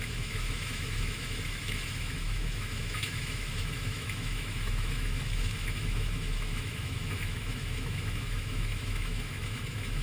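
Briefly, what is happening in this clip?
Rainstorm: steady rain falling, with a low rumble of wind on the microphone and a few faint ticks of drops striking close by.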